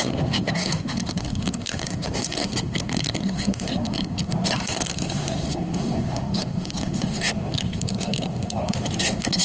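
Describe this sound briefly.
Scissors cutting paper by hand, with short, irregular snips and blade clicks.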